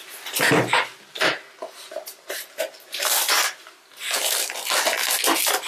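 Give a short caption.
Foil trading-card packs and plastic wrapping being torn open and crinkled, with cards handled.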